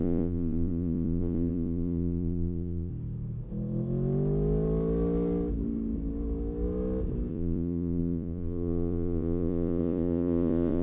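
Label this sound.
motorcycle engine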